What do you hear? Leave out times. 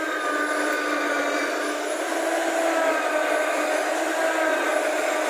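Homemade drill press running and drilling through a laminated plywood board: a steady motor whine with slight shifts in pitch as the bit cuts.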